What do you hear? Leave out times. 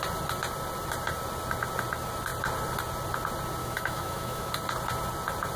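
Keys on a computer keyboard tapped one at a time, light separate clicks at an uneven pace, as a password is typed in.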